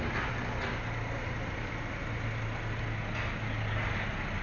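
A motor or engine running steadily: an even low hum under a light hiss.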